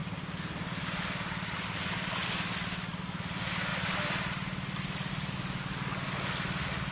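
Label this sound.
ocean waves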